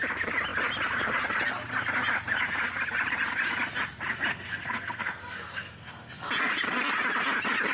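A flock of Pekin ducks quacking together, many calls overlapping without pause. It eases a little past the middle and is loud again near the end.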